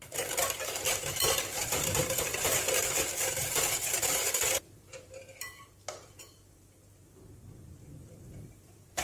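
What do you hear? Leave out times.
Wire balloon whisk beating a runny egg, sugar and milk mixture in a glass bowl.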